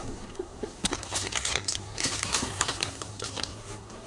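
Paper butter wrapper crinkling and rustling as a stick of butter is unwrapped and cut with a knife, with many small clicks. A low thump right at the start as the tilt head of a KitchenAid stand mixer is raised, a steady low hum from about a second in, and a sharper clink with brief ringing near the end.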